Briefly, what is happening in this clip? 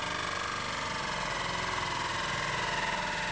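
Corded electric drill running a 3¼-inch hole saw, cutting a hole through a fiberglass boat deck: a steady motor whine with grinding, its pitch wavering under load.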